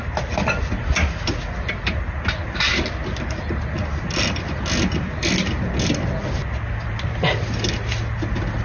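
Steel hand tools clinking on a rear brake caliper: an open-end spanner holding the guide pin while a ratchet and socket snug up the caliper guide-pin bolt. Irregular light metallic clicks, the sharpest about 1, 2.5 and 7 seconds in.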